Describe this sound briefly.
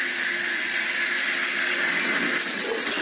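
Sugar cone baking and rolling machine running with a steady mechanical whir.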